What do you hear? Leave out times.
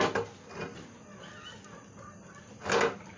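Dishes clattering as they are set down and shifted on a table.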